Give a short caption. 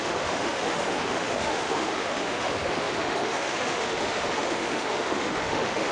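Heavy downpour with floodwater running across a street: a steady, unbroken rushing hiss of water.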